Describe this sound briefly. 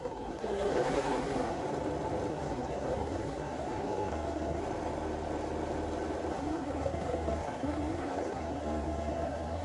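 Oster countertop blender motor running, blending a fruit smoothie.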